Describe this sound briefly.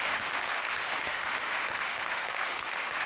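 Audience applauding.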